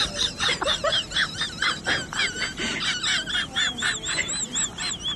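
Many quick, high chirps, several a second, like small birds twittering.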